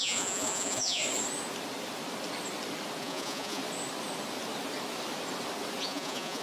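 Outdoor rural ambience: a bird gives two short calls, each sweeping quickly down in pitch, over a high steady buzz that stops about one and a half seconds in. After that only a steady, even background hiss remains.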